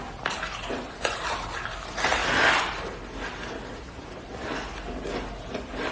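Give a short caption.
Close-up crunching and chewing of a chunk of packed shaved ice in the mouth: a run of fine crackling crunches.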